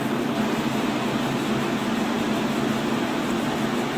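Steady background noise: a constant hiss with a faint low hum, unchanging throughout, with no distinct sounds from the work.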